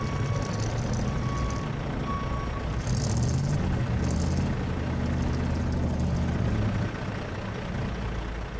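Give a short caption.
Heavy diesel truck running.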